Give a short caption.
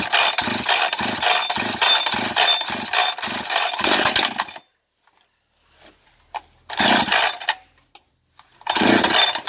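Husqvarna 365 X-Torq two-stroke chainsaw being started with the recoil starter.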